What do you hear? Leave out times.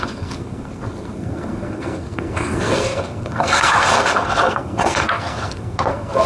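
Paper pages of a ring binder being leafed through and turned by hand, rustling in several bursts with a few sharp clicks.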